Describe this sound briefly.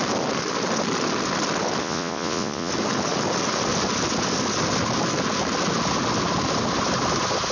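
Small motorboat under way: steady engine noise mixed with water rushing past the hull and wind buffeting the microphone.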